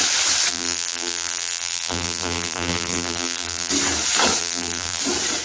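Onions, green chillies and curry leaves sizzling in hot oil in a metal kadai while a perforated metal ladle stirs them, scraping and knocking against the pan about once a second.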